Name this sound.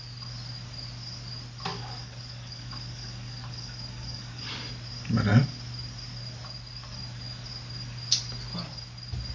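cricket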